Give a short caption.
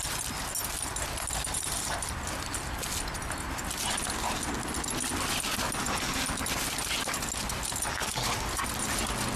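Two dogs play-fighting on gravel: irregular scuffling and crunching of paws on the gravel, with occasional short dog vocalisations.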